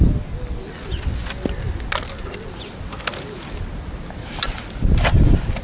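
Clicks and rustles of a landed goldfish and fishing tackle being handled, with heavy bumps on the camera's microphone about five seconds in as the camera is moved.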